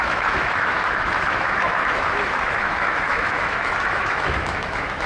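Applause from a large crowd, a dense patter of many hands clapping, easing off a little near the end.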